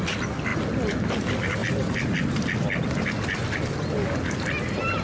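Birds calling: a quick run of short calls, several a second, from about a second in to nearly four seconds, then a few curved calls near the end, over a steady low background noise.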